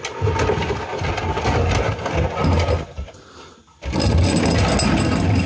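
An oil drain container dragged across rough concrete, scraping and rattling in two pulls, the second starting about four seconds in.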